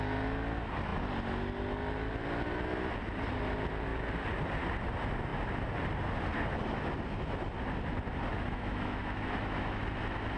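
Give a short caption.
Motorcycle engine heard from on board while riding a twisty road: it climbs in pitch as the bike accelerates out of the bends, several times over, and holds steadier between them, with a constant rush of wind on the microphone.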